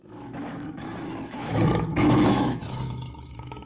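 A tiger roaring: one long, rough roar that starts suddenly, swells to its loudest in the middle and fades out near the end.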